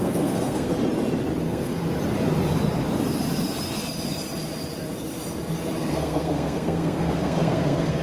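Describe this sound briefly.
Freight train passing close by.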